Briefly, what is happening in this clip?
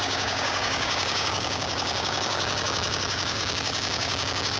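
1977 Volkswagen Westfalia camper's air-cooled flat-four engine running steadily at about 1500 rpm.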